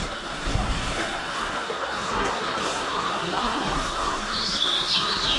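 Steady rushing outdoor noise from the river and trees. A small bird calls over it: a few quick sweeping notes about four seconds in, then a rapid trill near the end.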